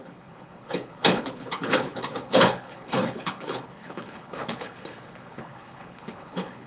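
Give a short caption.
Irregular clicks, knocks and rattles of hands working a small box mounted on a house wall.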